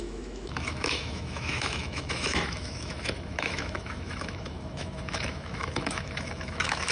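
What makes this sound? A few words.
packaging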